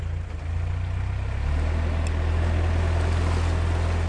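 Narrowboat's inboard diesel engine running steadily at low cruising revs, a low even drone whose note shifts slightly about one and a half seconds in.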